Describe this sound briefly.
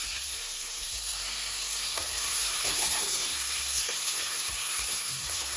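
Sliced onions sizzling as they fry in hot oil in a metal pot, stirred with a perforated metal spoon, with a few clicks of the spoon against the pot. The steady sizzle shows the oil is hot.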